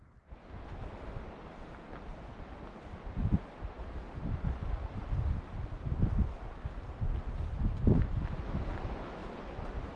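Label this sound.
wind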